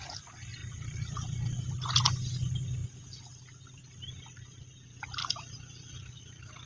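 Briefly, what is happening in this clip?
Shallow muddy water splashing irregularly as hands grope through the mud and water plants for fish.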